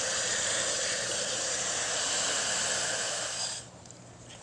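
Water spraying from a garden hose spray nozzle onto the soil of a potted pepper plant: a steady hiss that cuts off suddenly near the end.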